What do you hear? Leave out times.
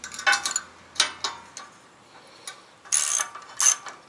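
Hand wrenches clinking and clattering against the bolts and steel parts of a tow-behind plug aerator in irregular bursts of sharp metal clicks as nuts are tightened, with a ratchet wrench clicking.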